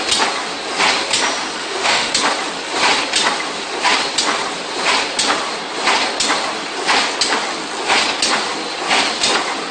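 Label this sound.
tray forming machine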